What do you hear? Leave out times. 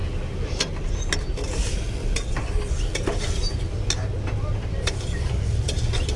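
Metal utensils stirring, scraping and clinking irregularly against a stainless steel saucepan.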